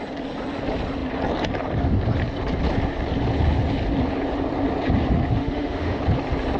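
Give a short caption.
Wind rushing over the microphone and the tyres of a BMC Twostroke AL 2 hardtail mountain bike rolling over dirt singletrack, with scattered knocks and rattles from the bike.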